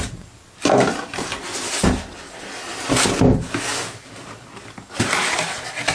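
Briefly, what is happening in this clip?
Cardboard box being opened and unpacked by hand on a workbench: the box and its flaps knocking and sliding, and paper and tissue wrapping rustling, with irregular knocks and thuds throughout as the wrapped alarms are lifted out.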